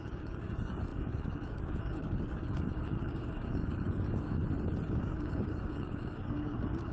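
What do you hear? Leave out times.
Wind buffeting the microphone of a camera on a bicycle coasting downhill.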